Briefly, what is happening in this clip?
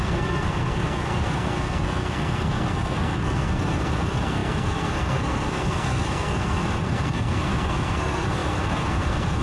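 Motorbike riding along a road: steady engine and road rumble.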